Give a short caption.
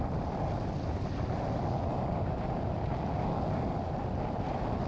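Strong storm wind buffeting the microphone, with choppy surf splashing on the shallows; steady throughout.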